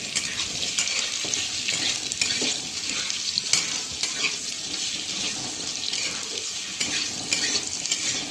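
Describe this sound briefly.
Food frying in hot oil in a pan, a steady sizzle with frequent clicks and scrapes of a spatula stirring against the pan.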